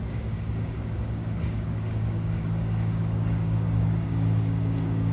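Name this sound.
engine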